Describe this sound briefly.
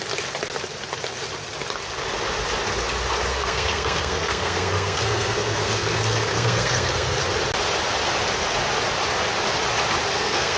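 Steady rain pattering on plastic rain barrels, with many small drops ticking.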